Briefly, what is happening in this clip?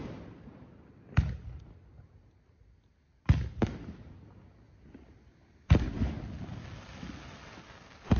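Aerial fireworks shells bursting in a long, irregular string of sharp bangs, each trailing off in a rolling echo.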